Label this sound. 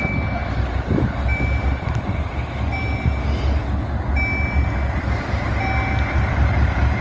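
level crossing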